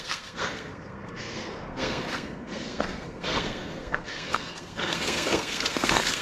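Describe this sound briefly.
Specialized Stumpjumper Evo Alloy mountain bike descending a loose dirt singletrack: tyres running over dirt with many small clicks and rattles from the bike.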